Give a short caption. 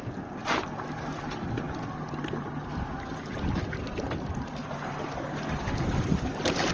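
Boat engine running steadily at low speed, a low even hum, with wind on the microphone and water noise.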